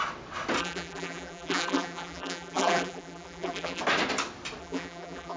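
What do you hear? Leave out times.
Irregular knocks, clicks and scrapes as a glass top panel is handled and seated into the top of a modular office wall panel from an aluminium stepladder.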